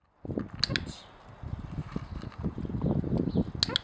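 Two sharp double clicks, one about a second in and one near the end, typical of a dog-training clicker marking the puppy's paw touch, over a low rumbling noise on the microphone.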